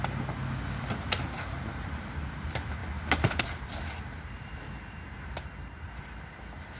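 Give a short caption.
Inflatable plastic toy hammers being swung and knocked together: a few short sharp hits.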